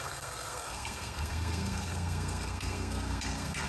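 Minced meat and tomato sauce sizzling gently in a nonstick frying pan on low heat. A low steady hum comes in about one and a half seconds in. In the second half there are three sharp taps of chopsticks against the pan as it is stirred.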